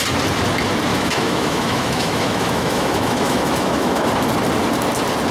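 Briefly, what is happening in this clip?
Steady outdoor background hiss with a handful of short, sharp clicks scattered through it.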